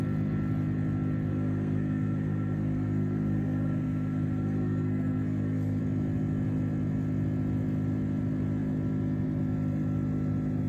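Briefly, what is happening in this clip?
Steady engine drone of an airliner in flight, heard from inside the cabin: a loud, even sound with several held tones that does not change.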